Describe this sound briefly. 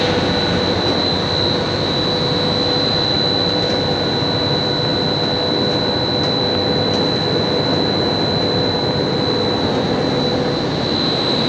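Blown-film extrusion line for LD (low-density polyethylene) film running: a steady mechanical drone with a high, constant whine over it.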